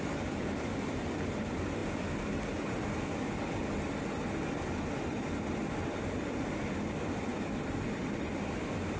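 Steady rushing airflow and engine noise inside a Boeing 737-800 cockpit on final approach.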